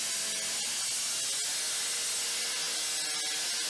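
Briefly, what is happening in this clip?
Handheld gas cut-off saw cutting a concrete paver with its diamond blade.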